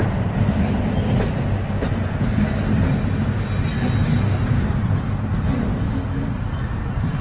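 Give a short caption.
Class 37 diesel locomotive sound.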